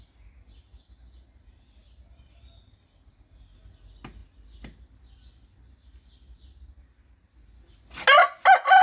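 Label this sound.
rooster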